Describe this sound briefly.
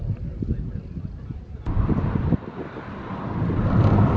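Wind buffeting the microphone as a low rumble.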